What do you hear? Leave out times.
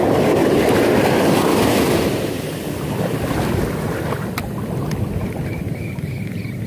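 Small surf washing up a beach.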